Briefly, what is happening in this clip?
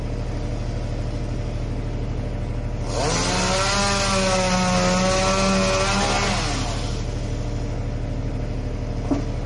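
A chainsaw revving up in three bursts.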